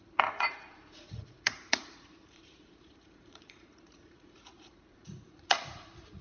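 Eggs knocked against the rim of a glass measuring cup to crack them open: a few sharp clinks and knocks, two in quick succession about one and a half seconds in and another near the end.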